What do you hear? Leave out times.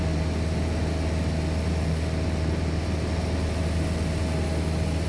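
Cessna 172 Skyhawk's engine and propeller running steadily in flight, heard inside the cabin as an even drone with a constant rush of air.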